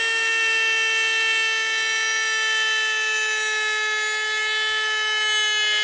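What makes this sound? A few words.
router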